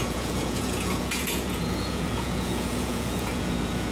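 Two light metallic clicks in quick succession about one and a half seconds in, from piston rings being fitted onto an aluminium piston by hand, over a low steady hum.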